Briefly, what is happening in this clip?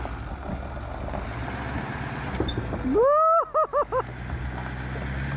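Pickup truck engine running steadily as it tows a travel trailer away.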